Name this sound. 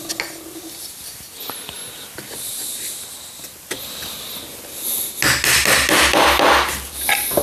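hammer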